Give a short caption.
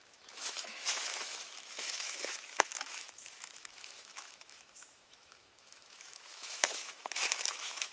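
Footsteps crunching and rustling through dry leaf litter, in irregular spells of slow walking broken by short pauses.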